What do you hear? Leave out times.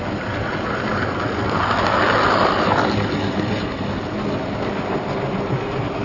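Hornby model train running around the layout.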